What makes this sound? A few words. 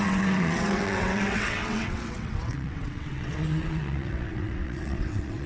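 race car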